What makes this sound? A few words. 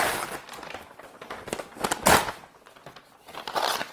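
paper bag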